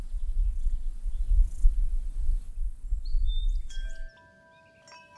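A loud low outdoor rumble with a faint high hiss that cuts off abruptly about four seconds in. Chime tones ring in just before the cut, several notes at different pitches that sustain and overlap.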